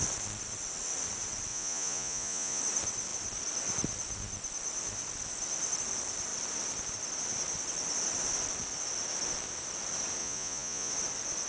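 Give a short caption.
A steady, high-pitched insect chorus.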